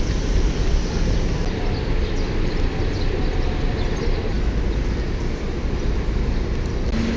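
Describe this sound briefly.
Street traffic on rain-wet roads, with wind buffeting the microphone as a heavy low rumble. The sound shifts abruptly a few times where the shots change.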